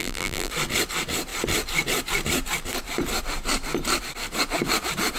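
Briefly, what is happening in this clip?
Silky Big Boy folding hand saw cutting through wood, with a steady run of rapid back-and-forth strokes.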